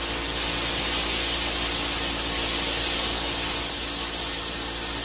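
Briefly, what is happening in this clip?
Hypertherm Powermax 45 XP air plasma cutter cutting rusty sheet steel: a loud, steady hiss of the plasma arc and air.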